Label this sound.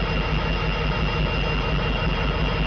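diesel locomotive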